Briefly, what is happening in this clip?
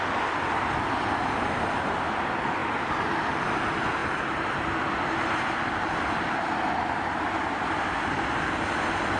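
Boeing 767-300ER's twin General Electric CF6 turbofans running at taxi power: a steady jet rumble and hiss.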